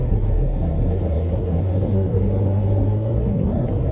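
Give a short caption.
Piper Warrior II's four-cylinder Lycoming engine droning steadily inside the cockpit on approach to land.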